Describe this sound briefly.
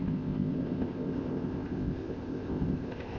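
Wind buffeting the microphone and sea water washing against a small fishing boat's hull, a steady rushing noise.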